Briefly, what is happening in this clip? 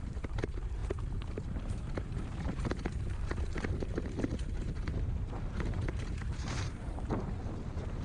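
Wind buffeting an action camera's microphone over the steady rumble and rattle of a mountain bike running fast down a dirt singletrack, with several sharp knocks from bumps in the trail.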